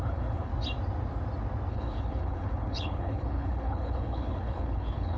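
Outdoor ambience: a steady low rumble and hiss, with three short, high bird chirps spaced a couple of seconds apart.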